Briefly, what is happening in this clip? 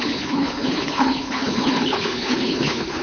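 Chickens in the yard: a rapid chorus of high, falling peeps with clucking, over a steady low hum, and a few louder short calls.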